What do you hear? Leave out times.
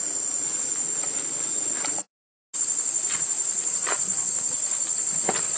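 Insects droning in a steady, high-pitched chorus.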